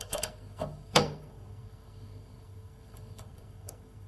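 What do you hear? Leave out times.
Small metal clicks and ticks of an Allen key and spanner working the fixings of a mower's belt tensioner, taking the tension off the drive belt.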